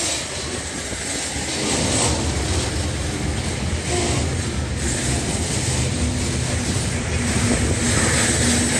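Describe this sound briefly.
Coal hopper wagons of a freight train rolling past, steel wheels rumbling on the rails with repeated clicks from the wheels.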